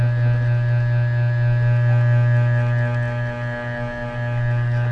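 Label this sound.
hum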